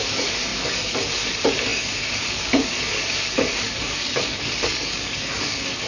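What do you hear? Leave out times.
Wooden spatula stirring and scraping a thick spiced dried-fish curry around a non-stick frying pan, with a steady sizzle of frying underneath.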